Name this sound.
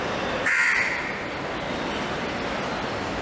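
crow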